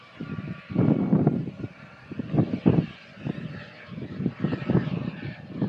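Radio-controlled J-10 model jet flying at a distance on approach, heard as a faint steady whine. Irregular low rumbling gusts, like wind buffeting the microphone, come and go throughout and are the loudest sound.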